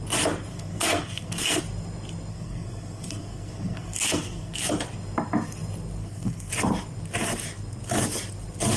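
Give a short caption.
Kitchen knife chopping a red onion on a wooden cutting board.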